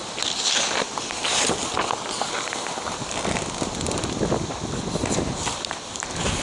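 Glossy magazine pages being handled and turned: paper rustling with many small crackles and clicks.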